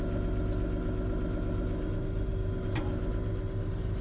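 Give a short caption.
John Deere 5075M tractor's four-cylinder diesel engine running steadily without revving, heard from inside the closed cab, with a few short sharp clicks now and then.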